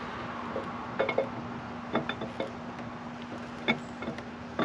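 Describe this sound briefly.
Camshaft of a 6.1-litre Hemi V8 being slid slowly out of the engine block by hand, giving scattered light metallic clicks and clinks at irregular intervals as the lobes touch the cam bearings and block. A steady low hum runs underneath.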